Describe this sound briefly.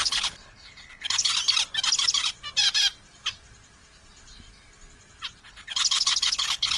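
Male zebra finch singing in short bouts of rapid, high, chattering notes.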